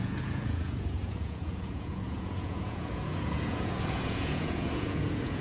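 Steady low rumble of street traffic and engine noise.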